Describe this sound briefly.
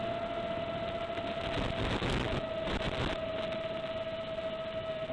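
Electric motor and propeller of a radio-controlled FPV aircraft in flight, heard over the analog video link's audio as a steady high hum buried in loud static hiss.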